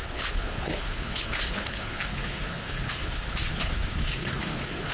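Footsteps crunching dry leaves and grit on a concrete courtyard: about a dozen light, irregular ticks and crackles, over a low steady rumble.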